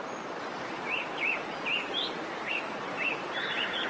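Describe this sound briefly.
Steady rush of falling water, with songbirds chirping over it in runs of quick short notes.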